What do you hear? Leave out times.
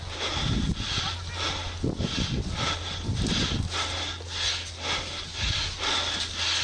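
Rustling and irregular footfalls as someone moves through dry reed grass and across a field.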